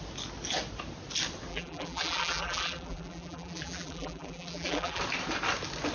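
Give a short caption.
A person eating.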